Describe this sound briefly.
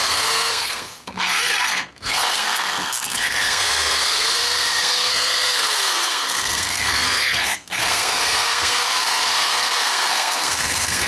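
Hand-held power drill boring holes through an aluminum plate held in a vise. The motor whine rises as it spins up, holds steady while cutting and falls off as it stops, in several long runs with a few brief pauses between them.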